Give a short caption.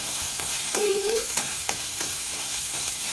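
Minced garlic and lemongrass sizzling in hot oil in a steel wok, stirred with wooden chopsticks that tick and scrape against the pan.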